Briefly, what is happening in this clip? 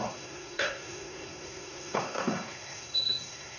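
Food sizzling in a frying pan on an induction hob, with a few sharp knocks of utensils.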